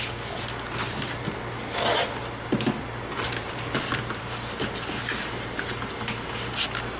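Small plastic sample packets and travel-size tubes being handled and set down: a string of short rustles, crinkles and light knocks.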